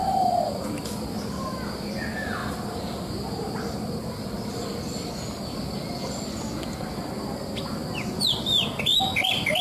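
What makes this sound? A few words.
bird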